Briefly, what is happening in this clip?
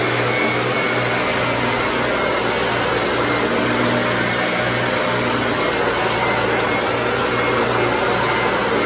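Upright vacuum cleaner running steadily as it is pushed over thick carpet, its motor giving a constant hum under the rush of air.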